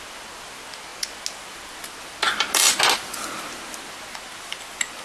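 Light metal clicks and a brief clatter of small metal clinks about two seconds in, from a small screwdriver being handled and set to the brake plate screws of a Daiwa 7HT Mag baitcasting reel.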